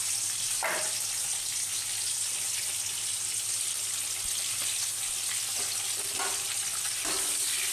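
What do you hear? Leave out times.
Potato wedges sizzling steadily in hot oil in a metal kadai.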